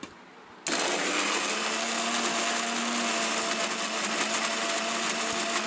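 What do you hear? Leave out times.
A few clicks as the stainless-steel mixer-grinder jar is closed and set in place.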